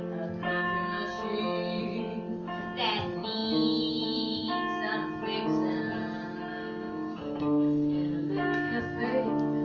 Concert at Der Kanal, Weisestr. 59
As a company to the exhibition of Fred Martin, the fabulous CALL ME UP! are playing their most beloved evergreens. The neighbours don't like it. We do!!!